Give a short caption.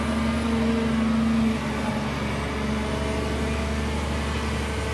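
Volvo EC290BLC crawler excavator's diesel engine running steadily with hydraulic work as the machine slews and moves its boom and bucket.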